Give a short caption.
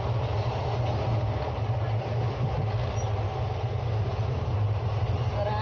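Passenger train running, heard from inside the coach as a steady low rumble with hiss.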